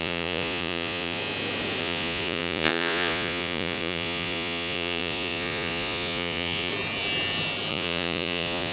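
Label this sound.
electrical hum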